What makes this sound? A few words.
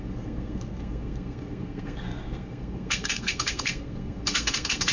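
clicking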